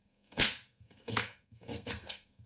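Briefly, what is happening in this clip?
Knife cutting an onion held in a metal-tined onion holder on a plastic cutting board.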